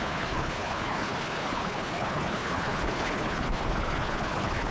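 Fast-flowing river rushing past rocks: a steady wash of water noise.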